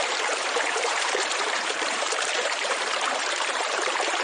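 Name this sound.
water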